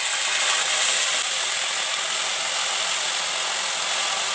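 Water poured into hot ghee in an uruli, sizzling and spattering steadily as it boils up in the fat.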